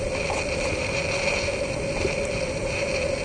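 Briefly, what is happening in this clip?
Steady evening insect chorus.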